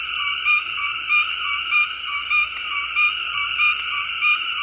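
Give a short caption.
Lined antfrog (Lithodytes lineatus) calling.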